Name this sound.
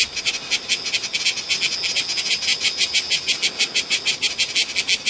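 insect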